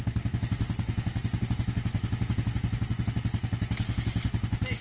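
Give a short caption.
ATV engine idling while the quad sits bogged in deep mud.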